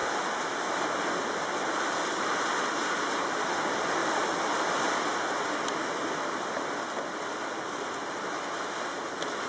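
Steady rushing of tropical-storm wind over choppy open water, with the wash of small waves blended in.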